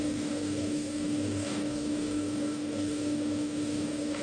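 Steady hum of a running motor-driven machine: a constant droning tone over an even hiss, with two faint clicks.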